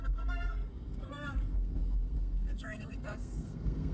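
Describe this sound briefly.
Car road and engine noise heard from inside the cabin at highway speed.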